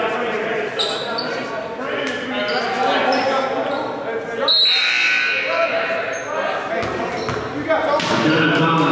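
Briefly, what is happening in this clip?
A basketball bouncing on a hardwood gym floor during a game, with players' and onlookers' voices carrying through the gym and a couple of brief high-pitched squeaks or calls.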